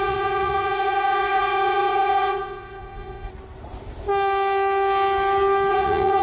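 A passing passenger train's horn sounds two long, steady blasts. The first cuts off about two seconds in and the second starts about a second and a half later, over the low rumble and clatter of the coaches running on the track.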